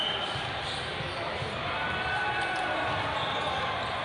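Din of a large hall full of volleyball play: balls being struck and bouncing on several courts under a steady murmur of many voices. A referee's whistle sounds briefly at the very start, signalling the serve.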